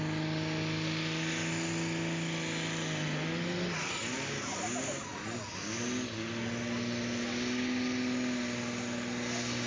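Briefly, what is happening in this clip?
Modified pulling tractor's diesel engine running flat out under load as it drags the weight sled, black smoke pouring out.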